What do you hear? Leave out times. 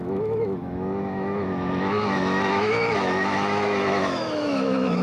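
Toyota Hilux rally truck's engine revving up and down repeatedly as it drives through soft sand, growing louder as it comes closer.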